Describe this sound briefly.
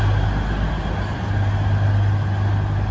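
Alishan Forest Railway diesel shunting locomotive running with a steady low engine drone.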